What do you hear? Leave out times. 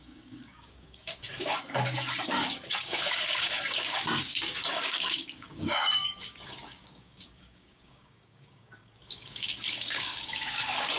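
Water poured from a plastic jug over a metal potato-chips cutting machine, splashing onto the floor in several pours with short pauses between them. A few sharp knocks of the machine's parts being handled come in between.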